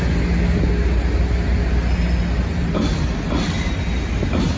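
Freight train's open box wagons rolling past with a steady low rumble, their wheels clicking over rail joints several times in the second half.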